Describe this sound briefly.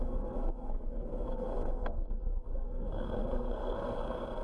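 Wind rushing over the microphone of a camera riding on a moving bicycle, with the tyres rolling steadily on smooth asphalt. A few sharp clicks or rattles come through now and then.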